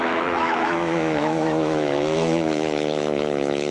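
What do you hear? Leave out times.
Solo grasstrack motorcycle's single-cylinder engine running flat out on a flying lap.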